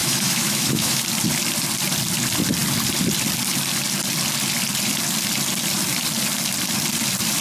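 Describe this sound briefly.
Small spray fountain in a reflecting pool: a steady hiss and patter of water falling back onto the pool's surface, with a few brief sharper sounds standing out.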